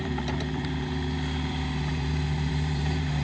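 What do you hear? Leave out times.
Takeuchi TB153 mini excavator's diesel engine running steadily while it digs.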